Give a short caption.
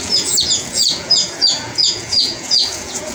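A bird chirping over and over.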